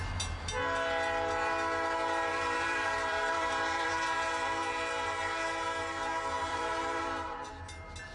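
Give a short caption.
Diesel freight locomotive's air horn sounding the grade-crossing signal, long, long, short, long, over the low rumble of the train.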